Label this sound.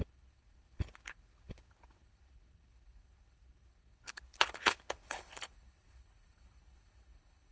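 cassette case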